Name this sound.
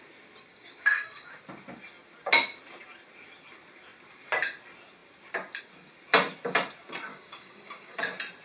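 cutlery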